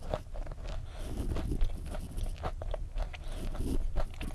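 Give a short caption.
Chewing and biting a thick matcha nut cookie close to the microphone.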